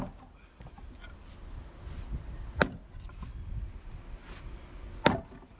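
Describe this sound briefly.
A 6 lb splitting maul striking red oak rounds stood in a tire and splitting them.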